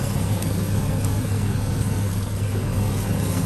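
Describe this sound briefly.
Sliced onions, curry leaves and chillies sizzling in oil in a clay pot while a spatula stirs them, with a steady low hum underneath.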